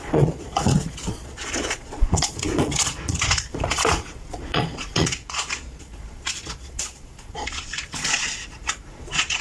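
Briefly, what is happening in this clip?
Tart pastry being trimmed off the rim of a fluted tart tin and pressed into it by hand.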